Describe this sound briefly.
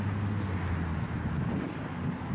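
Steady low rumble and hiss of outdoor background noise, with an even low hum and no distinct event.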